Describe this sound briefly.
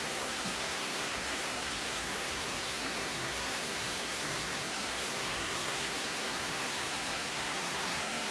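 Amicalola Falls' cascading water making a steady, even rush of falling water.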